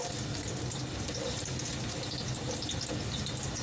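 Sliced onions sizzling and crackling in hot oil, having just been tipped into a large pot for frying.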